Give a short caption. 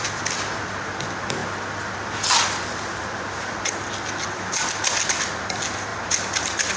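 A mason's trowel scraping and tapping wet cement mortar on top of a brick course: irregular short scrapes and clicks, with a few louder scraping strokes, over a steady low hum.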